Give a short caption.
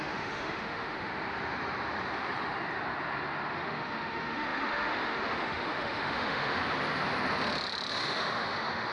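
Airbus A330-300 airliner's twin jet engines at approach power as it passes low overhead on landing approach.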